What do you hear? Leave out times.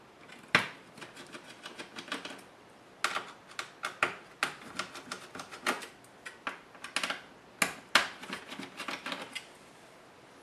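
Laptop disassembly: irregular runs of sharp clicks and taps as the ASUS G73's parts are handled and worked with tools, broken by short pauses.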